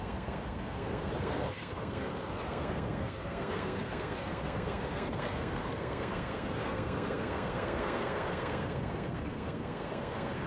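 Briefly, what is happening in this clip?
The multi-note air horn of Union Pacific GE C44AC 6266, leading a freight train, sounds for a grade crossing: the tail of one blast.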